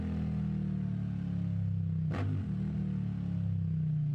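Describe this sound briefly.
Yamaha V-Max 1700's 1679 cc V4 engine running through Delkevic SL10 silencers, its note slowly falling in pitch.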